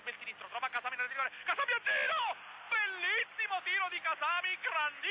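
Rapid Italian football commentary by the commentator, talking almost without pause over steady stadium crowd noise.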